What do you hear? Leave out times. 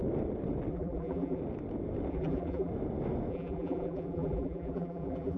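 Mountain bike rolling along a packed dirt trail: steady wind buffeting on the bike-mounted camera's microphone over the rumble of the tyres, with a few faint clicks and rattles.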